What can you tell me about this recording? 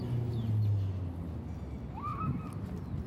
Soundscapes > Nature
Soundwalk into Parque Tomás Garrido (Villahermosa, Tabasco) / Caminata Sonora dentro del Parque Tomás Garrido (Villahermosa, Tabasco)
It captures the nature soundscape in Parque Tomás Garrido Villahermosa, Tabasco (Mexico). The recording features nature ambience in a park: zanates, birds, steps, voices from people, people walking and running. Captura el paisaje sonoro natural del Parque Tomás Garrido en Villahermosa, Tabasco. Se escuchan sonidos de zanates, pajaros, voces, pasos, gente caminando, aves y gente caminando y corriendo. Audio por Joaquín Avendaño
Mexico, soundwalk, environment, urbanenvironment, binaural, sounds, ambient, nature, latinamerica, archivosonoro, villahermosa, street, city, urbanexploration, Tabasco, park, students, birds, recording, soundscape, field-recording, urban